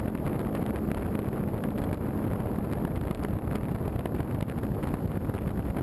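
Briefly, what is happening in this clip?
RC model airplane's engine and propeller running steadily in flight, heard from a camera mounted just behind the propeller, with a steady hum under wind rushing over the microphone.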